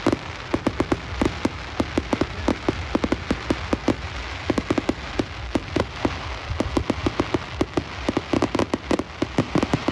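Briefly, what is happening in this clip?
Aerial fireworks going off in a dense barrage.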